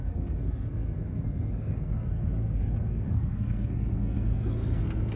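Car driving on a snow-covered road, heard from inside the cabin: a steady low rumble of engine and tyres, with the engine hum growing a little stronger about halfway through.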